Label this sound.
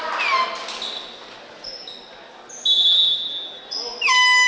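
referee whistle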